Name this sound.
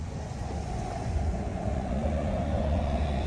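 vehicle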